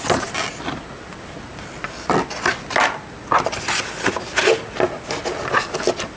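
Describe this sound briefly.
Paper booklets and leaflets rustling and sliding as they are handled inside a cardboard box, in irregular bursts with quiet gaps between them. A few short knocks against the cardboard come through.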